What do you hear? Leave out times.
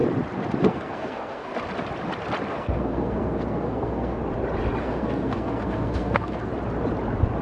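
Shallow river water rushing, with a few sharp splashes as a large catfish thrashes in the water.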